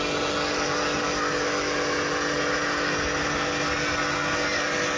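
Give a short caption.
Small portable electric pressure washer running steadily, its pump motor humming under the hiss of the water jet spraying a motorcycle.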